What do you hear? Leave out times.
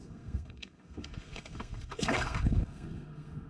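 Light clicks and rustles as a just-caught crappie is handled.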